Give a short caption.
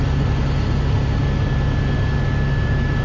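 Helicopter running steadily: a loud, unchanging rotor and engine drone with a deep rumble underneath and a thin steady high whine on top.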